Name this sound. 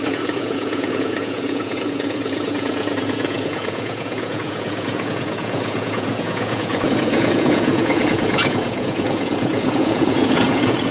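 salt grinder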